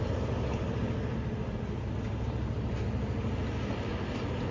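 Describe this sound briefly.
Empty two-deck car-carrier freight wagons rolling past, a steady loud rumble of wheels on rail with a few faint clicks from the wheels.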